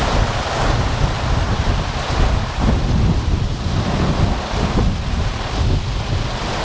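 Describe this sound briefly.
Strong wind buffeting the microphone of a camera mounted on an open vehicle: a dense, deep rumble that swells and dips in gusts.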